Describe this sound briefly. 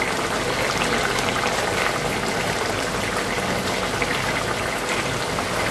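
Fish curry simmering in a pot over a lit gas burner: a steady, soft bubbling with fine crackles.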